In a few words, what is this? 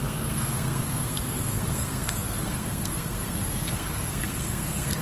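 engine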